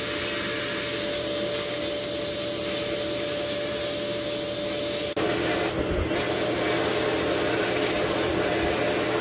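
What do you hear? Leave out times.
Sandblasting gun hissing steadily as abrasive blasts rust off a steel Daisy airgun part in a blast cabinet.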